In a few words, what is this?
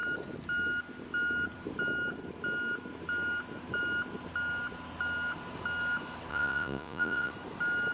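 reversing alarm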